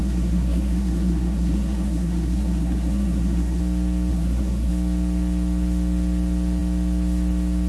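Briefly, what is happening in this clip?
Steady low electrical mains hum with a faint hiss and nothing else: the noise floor of a silent film's transfer.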